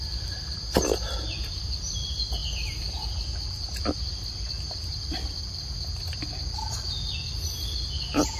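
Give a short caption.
Forest background of insects droning steadily at a high pitch, with bird calls.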